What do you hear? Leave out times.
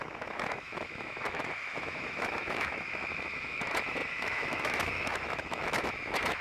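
Wind buffeting the microphone of a motorcycle-mounted camera while riding, over the steady running of a Derbi Terra Adventure's 125cc single-cylinder engine at cruising speed.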